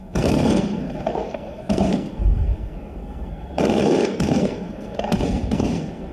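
Aerial fireworks shells bursting in a quick series of sudden bangs, each trailing off in a rolling echo; the loudest comes about three and a half seconds in.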